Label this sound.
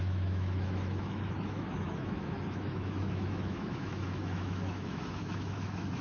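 combine harvester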